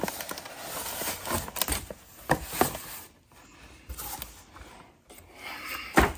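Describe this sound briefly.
A collectible doll's box and plastic packaging handled and pried apart by hand: irregular scrapes, knocks and clicks as a tightly packed piece is worked free.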